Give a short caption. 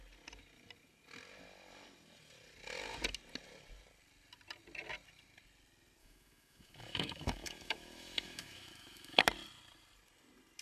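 Dirt bike engines revving in short bursts, a two-stroke-like buzz.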